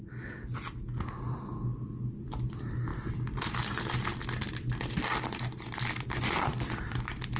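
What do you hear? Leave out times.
Foil trading-card pack being torn open and crinkled in the hands as the cards are slid out. A few faint handling clicks come first.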